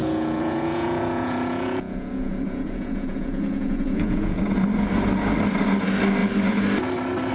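Drag-racing car engines at full throttle, climbing in pitch for about two seconds as they accelerate. The sound cuts abruptly to a loud engine running with a steady low tone, which cuts off again near the end.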